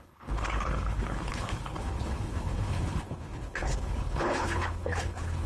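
Aluminium baking trays clattering a couple of times as they are handled on a stone counter, over a steady low hum with a rushing noise.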